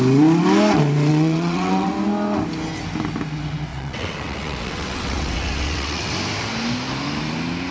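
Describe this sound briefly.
Sports car engines running at low speed.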